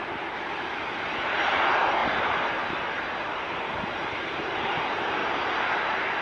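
Boeing 747-400 freighter's four jet engines at takeoff thrust as the plane climbs away just after liftoff: a steady, rushing roar that swells about one and a half seconds in.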